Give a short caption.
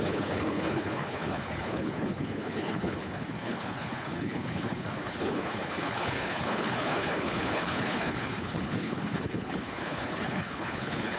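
Train passing through the station without stopping.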